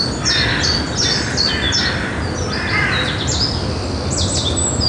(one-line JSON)
{"title": "Rue de lAntilipe, Uccle, Belgique - finally peace 8", "date": "2020-03-23 07:58:00", "latitude": "50.79", "longitude": "4.33", "altitude": "38", "timezone": "Europe/Brussels"}